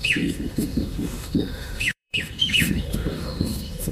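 Small birds chirping, short falling calls heard a few times, with a brief gap of total silence a little past halfway.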